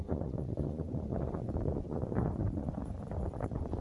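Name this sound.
footsteps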